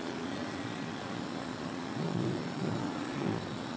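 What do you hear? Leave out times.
Steady outdoor background noise like distant traffic.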